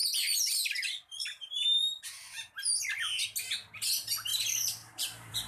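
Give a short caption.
Caged oriental magpie-robins (kacer) singing and chattering, a dense, rapid run of varied whistles and harsh notes.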